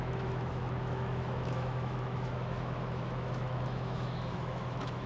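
Steady low drone of idling diesel semi-truck engines, holding one even pitch, over general outdoor traffic noise.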